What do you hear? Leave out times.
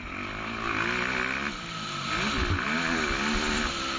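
Honda CRF230 dirt bike's single-cylinder four-stroke engine being ridden hard, its pitch rising and falling over and over as the throttle opens and closes, with occasional thumps.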